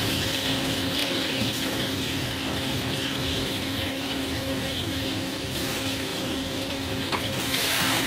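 Green chillies and freshly grated garlic sizzling steadily in hot oil in a large kadai, with a faint steady hum beneath.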